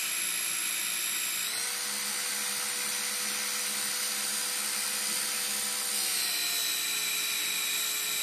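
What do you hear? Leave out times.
Einhell TC-BS 8038 800 W belt sander running steadily, mounted as a bench grinder, with a steel knife blade ground against its belt.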